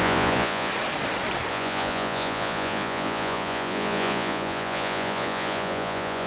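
Steady rushing of white-water river rapids pouring over rocks. It drops slightly in level about half a second in.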